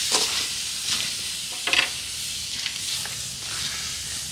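Steak and shredded potatoes sizzling with a steady hiss over campfire coals, with a few short scrapes of a spatula stirring the potatoes in a cast iron skillet, the loudest near the middle.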